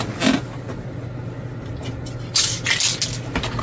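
Handling sounds of small metal Tamiya spray cans being picked out of a rack: a light knock about half a second in, then a short spell of clatter and rattling from about two and a half seconds in.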